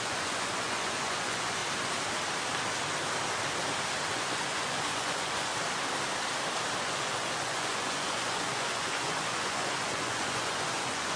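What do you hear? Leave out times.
Steady sound of moving, bubbling water in aerated koi holding tanks, an even wash of noise with no break or change.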